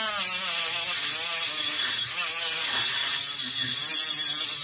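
Dremel Stylo rotary tool with a small flap sanding disc sanding hard wood. About a third of a second in, the disc bites and the motor's whine drops, then wavers up and down under load, with the flaps rasping on the wood. The tool is bogging down on the hard wood.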